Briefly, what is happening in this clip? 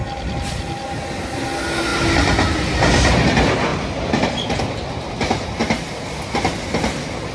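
GB Railfreight Class 66 diesel locomotive 66792, with its EMD two-stroke engine, passing at speed with a long train of loaded rail-carrying wagons.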